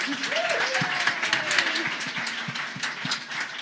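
Audience applauding, many hands clapping at once, with a few voices cheering over it early on; the clapping thins out near the end.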